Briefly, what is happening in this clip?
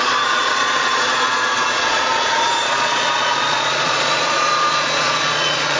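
Handheld electric masonry saw with a concrete-cutting blade, running under load as it cuts a groove in a concrete slab: a loud, steady whining grind whose pitch wavers slightly as the blade bites.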